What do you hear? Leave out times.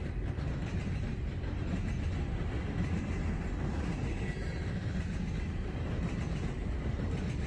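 Norfolk Southern coal train's open-top hopper cars rolling steadily past close by, loud and even, with the rhythmic clickety-clack of steel wheels over the rail joints.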